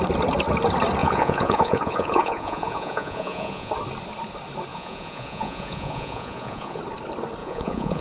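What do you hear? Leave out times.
Rushing water, a steady noisy wash that swells and fades.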